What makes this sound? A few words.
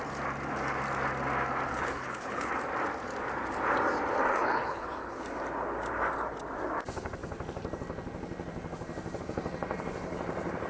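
helicopter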